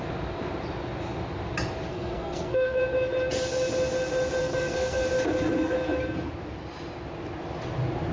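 Metro-Cammell M-Train (MTR Island Line EMU) at a station stop: the door-closing warning tone sounds for about three and a half seconds with a hiss, the doors shut with a knock about halfway through, and near the end a low hum of the traction motors rises as the train starts away.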